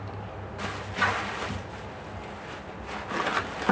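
Crinkling and rustling of packing paper and plastic wrap as hands dig through a shipping box, in two bursts: one about a second in, another near three seconds, each with sharp crackles.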